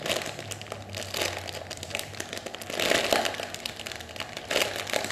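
A clear plastic bag crinkling in a few bursts as the foam squishy toy sealed inside it is handled.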